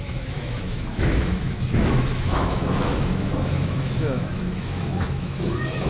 zijruimte
site space bowlingcentre
Leiden, The Netherlands, September 2011